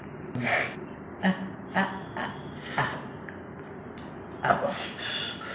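A man gasping and huffing in short, sharp breaths, about eight times, with a faint voiced groan on one or two of them, reacting to scalding tea burning his mouth.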